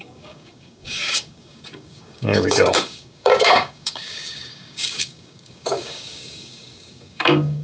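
Wooden cap-rail stock and hand tools being handled on a wooden workbench: a few separate knocks and clunks, the sharpest just under three and a half seconds in, with some brief rubbing and sliding of wood and metal.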